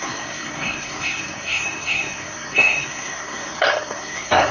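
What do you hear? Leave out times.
Kitchen utensils and cookware handled: a few light ringing clinks.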